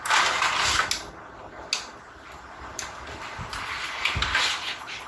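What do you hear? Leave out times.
Handling noise from a plastic crayon box: scattered clicks and short scrapes as it is moved and slid across a paper chart.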